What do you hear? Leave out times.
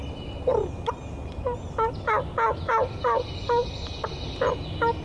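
A hen turkey's cluck and purr imitated with a person's voice.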